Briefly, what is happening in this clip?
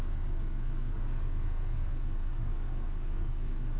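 Route bus underway, heard from inside: a steady low engine hum and road rumble with no change in pace.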